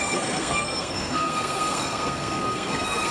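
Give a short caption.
Narrow-gauge train running on a curving track, its steel wheels squealing in high thin tones that come and go over a steady rolling rumble.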